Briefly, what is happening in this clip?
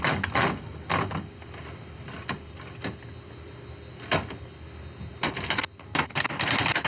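Manual portable typewriter.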